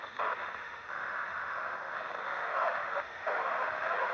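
Icom ID-52 handheld's speaker hissing with the noisy FM downlink of the AO-91 amateur satellite, faint and unintelligible traffic buried under the noise. The hiss dips briefly near the start and again about three seconds in.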